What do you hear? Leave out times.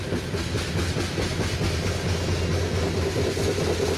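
Loaded coal hopper cars of a freight train rolling past close by, a steady heavy rumble and rhythmic wheel clatter.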